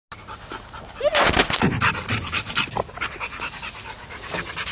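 A large dog panting hard and fast close to the microphone, loudest about one and a half seconds in.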